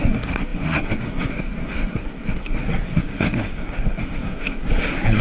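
Juiced RipCurrent electric bike ridden over rough ground. A steady high whine, likely from its rear hub motor, runs under frequent knocks and rattles of the bike over bumps, with a low rumble of tyres and wind. The loudest knock comes near the end.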